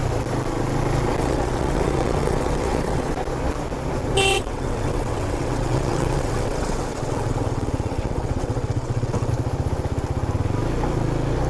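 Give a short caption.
KTM Duke 390's single-cylinder engine running on the move under heavy wind rumble on the microphone.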